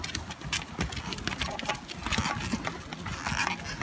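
Irregular hard clicks and knocks of steps on a stony mountain trail, several a second, over a low rumble.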